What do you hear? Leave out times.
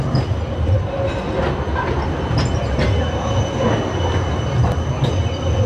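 A city tram rolling slowly past close by: a steady low rumble with a thin, steady high-pitched squeal above it and scattered light clicks from the wheels on the street rails.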